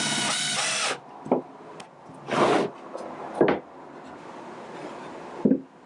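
Cordless drill-driver running steadily for about two seconds as it drives a wood screw into a wooden bracing strip. Then a few short knocks and scrapes as the wooden strip is handled and set down on a plywood panel.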